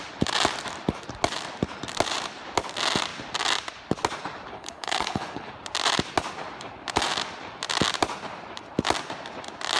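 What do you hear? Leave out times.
Firework cake firing shell after shell.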